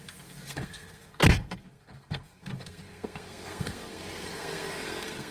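Disposable face mask rustling and hands brushing against the microphone inside a car, with one loud thump about one and a half seconds in and a few lighter clicks around it. A steady low hum fills the second half.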